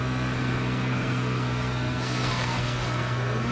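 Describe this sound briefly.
Snowmobile engine running at a steady pitch at low speed in deep snow, with several short throttle blips where the revs rise and fall.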